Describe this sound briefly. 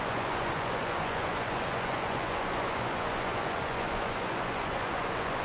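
Valley stream running steadily, with a continuous high-pitched insect chorus over it.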